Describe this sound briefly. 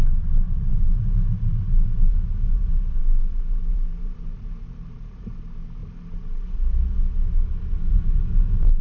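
Steady low rumble of a car driving, heard from a camera mounted on its hood: engine and wind noise together.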